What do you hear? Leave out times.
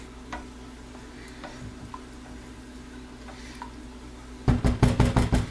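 Silicone spatula scraping the sides of a stainless steel stock pot of soap batter, with faint scrapes and clicks.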